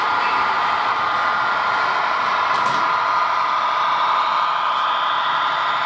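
HO scale model freight train rolling past close by: a steady whir of the locomotive motors with the rattle and clatter of the cars' wheels on the track.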